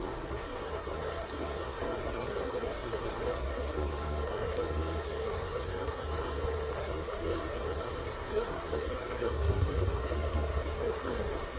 Ebelsberger Schloßweg, Linz, Austria - Water underground resonates in drains on the way to the castle
Schlossweg - the shady, relatively traffic free path to the castle - has a succession of drains, where running water can always be heard resonating beneath your feet, each with a slightly different sound or pitch. This recording - the microphones are dangling though the drain grills - brings them together as one walks up the hill. Occasionally someone ride a bike over the top.
Oberösterreich, Österreich, September 2020